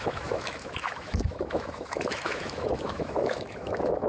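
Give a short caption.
Kayak paddle strokes splashing and dripping in the water.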